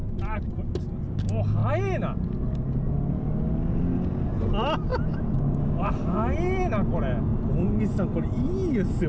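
Turbocharged Toyota 86's 2.0-litre flat-four engine running under way, heard from inside the cabin as a steady low note whose pitch steps up and down. Voices exclaim and laugh over it several times.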